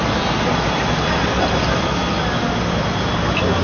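Steady outdoor background noise of a show ground: a low, even hum with faint indistinct voices, and no distinct hoofbeats.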